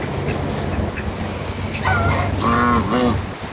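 Domestic goose honking: three short calls starting about halfway through, the middle one loudest.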